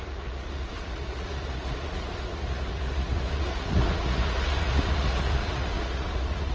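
Wind buffeting the microphone over the low rumble of the cargo ship Wilson Newport passing along the canal. The sound grows louder and steps up about four seconds in.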